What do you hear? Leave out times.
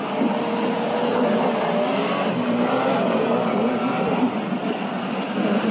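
Mitsubishi Pajero SUV's engine revving up and down under load as it claws through a deep muddy rut, its pitch wavering and never settling.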